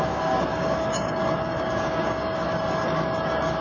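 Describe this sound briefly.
Cessna 208B Grand Caravan's Pratt & Whitney PT6A turboprop and propeller heard from inside the cockpit: a steady drone with a constant whine on top.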